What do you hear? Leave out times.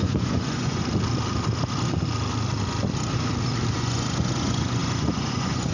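Steady engine and road noise of a moving vehicle, heard from on board while it travels along a paved road.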